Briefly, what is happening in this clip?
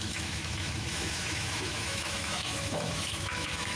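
Egg frying in oil in a non-stick pan, a steady sizzle, with a spatula scraping and knocking against the pan as the egg is worked loose and flipped.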